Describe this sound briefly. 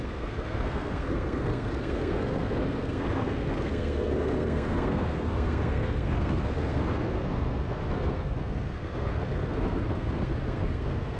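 Wind buffeting the microphone of a camera on a moving two-wheeler, over a steady low road rumble.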